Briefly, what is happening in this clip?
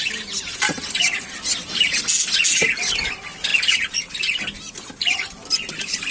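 Budgerigars chirping and squawking in rapid, overlapping calls.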